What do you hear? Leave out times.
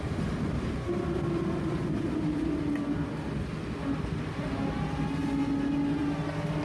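Škoda 14Tr trolleybus under way, heard from inside at the front: the electric traction drive whines, its pitch shifting up and down with speed, over steady road rumble and body rattle.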